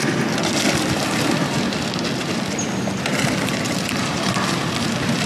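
Remote-controlled utility cart on wheelchair drive motors moving along: a faint, steady rolling noise with scattered small clicks.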